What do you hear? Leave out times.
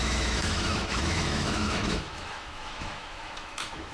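Power drill running a 7/16-inch twist bit through the car's trunk lid.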